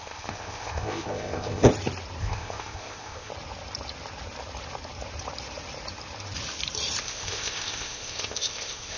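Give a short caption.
Chicken pieces deep-frying in hot oil in a steel wok.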